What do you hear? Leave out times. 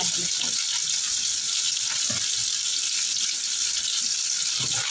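Onion rings sizzling in butter in a nonstick frying pan.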